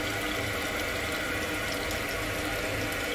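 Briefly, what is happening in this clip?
Toilet tank filling through its fill valve: a steady hiss of water running in, with a faint whistling tone. This is the first fill after the supply valve was opened on a newly installed toilet.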